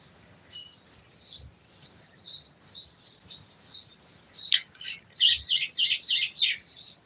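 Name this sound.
bird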